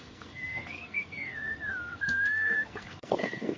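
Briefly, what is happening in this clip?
Hands splashing and sloshing in shallow river water at a muddy bank, in two loud spells of splashing.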